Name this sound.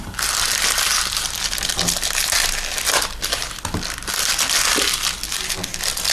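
foil wrapper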